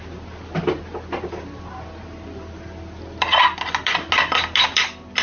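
Metal spoon scraping and clinking against the inside of a ceramic bowl, scooping out thick whipped coffee. A quick run of sharp scrapes and clinks starts about three and a half seconds in and lasts a couple of seconds.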